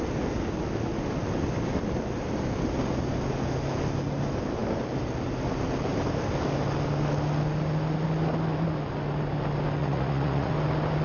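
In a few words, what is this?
motorcycle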